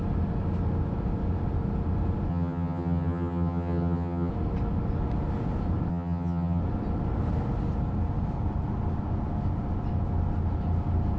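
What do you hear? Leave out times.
MAN NG 313 articulated bus's diesel engine running steadily: a deep, even drone with a few faint steady whining tones above it.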